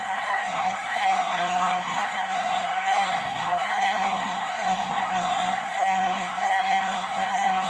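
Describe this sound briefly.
Countertop blender: a few knocks and clatters as the jar is handled and set on its base.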